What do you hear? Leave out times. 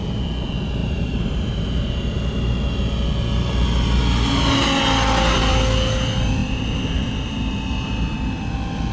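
Align T-Rex 700 RC helicopter in a Bell Jet Ranger scale body flying: a steady whine of rotors and drivetrain.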